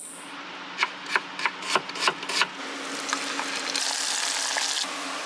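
Small battered fish deep-frying in a pot of hot oil, sizzling steadily. Several sharp clicks come in the first half, and the sizzle turns brighter and louder for about a second past the middle.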